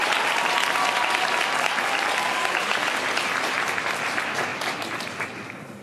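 Arena audience applauding, many hands clapping at once, dying away about five and a half seconds in.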